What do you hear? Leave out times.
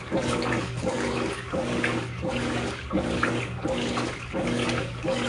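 Whirlpool WTW4816 top-load washing machine agitating a load in the wash, with its motor humming and the wash plate stroking back and forth in a steady, even rhythm while the water and clothes slosh in the tub.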